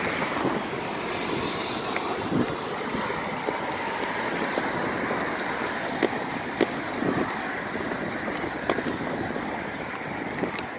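Wind buffeting the microphone over a steady outdoor hiss. A few faint clicks of low-heeled court shoes stepping on paving slabs come in the second half, about two a second.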